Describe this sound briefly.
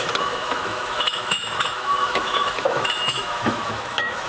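Metal parts clinking and knocking as an aluminium motor housing, a wound copper stator and a steel pressing block are handled and set in place on a hand-operated press. Irregular sharp clinks.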